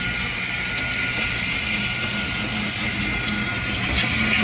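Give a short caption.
N scale model passenger train running along the track: a faint, steady hum and whir with a few light ticks.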